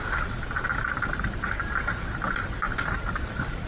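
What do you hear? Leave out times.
Fish being sorted by hand on a plastic tarp and into a plastic basket: crackling rustle and light knocks.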